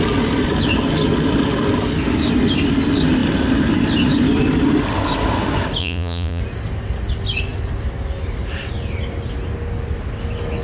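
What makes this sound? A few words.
bird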